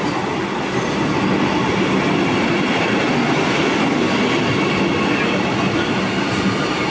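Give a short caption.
Vande Bharat electric multiple unit train rolling past along the platform as it arrives.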